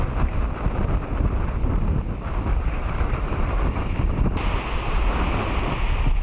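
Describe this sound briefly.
Wind buffeting the microphone over the low, steady rumble of a four-engine Boeing 747-400 jet climbing out.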